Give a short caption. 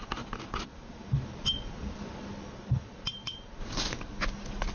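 A metal spatula scraping and crumbling a pressed makeup powder cake in a compact: rapid scratchy strokes with small clicks and taps.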